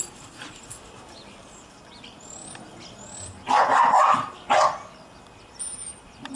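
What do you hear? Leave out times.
Dog barking in play.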